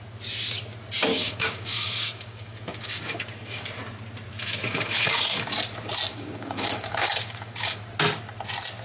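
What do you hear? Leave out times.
A bearded dragon biting into a live giant horned hisser cockroach.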